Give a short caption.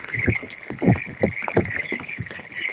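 A steady chorus of frogs calling, a continuous high trilling hum. Irregular taps of rain drops are heard throughout.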